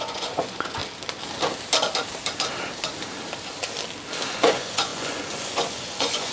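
Denver cut beef steaks sizzling faintly on the steel grate of a Napoleon gas grill's Sizzle Zone burner, with many short clicks of metal tongs on the grate as the steaks are turned.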